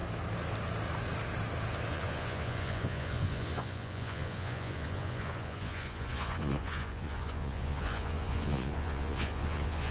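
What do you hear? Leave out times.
A car engine running steadily with a low hum, with wind noise on the microphone.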